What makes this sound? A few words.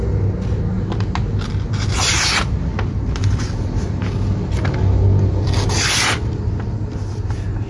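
paper cutting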